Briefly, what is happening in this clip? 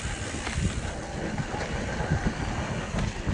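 Wind buffeting the microphone of a camera on a mountain bike in motion.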